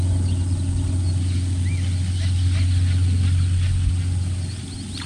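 Birds chirping faintly and repeatedly in the background over a steady low hum.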